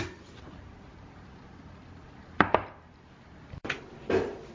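A few short, sharp clicks, two of them close together about two and a half seconds in, then a wooden spoon knocking and scraping in a small ceramic bowl near the end.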